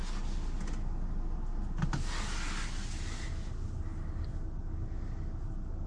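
Cabin noise inside a running BMW 530i Touring: a steady low rumble, with stretches of hiss and a single sharp click a little under two seconds in.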